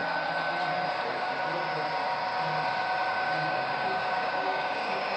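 Model Southern Pacific diesel locomotives running along the layout track: a steady whirring hum with a thin, steady whine.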